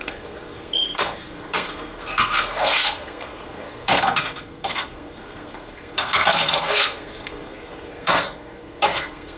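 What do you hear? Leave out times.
Metal ladle clinking and knocking irregularly against a stainless steel pot and a ceramic plate as boiled tomatillos are scooped out of the water one at a time, with water splashing in the pot between the knocks.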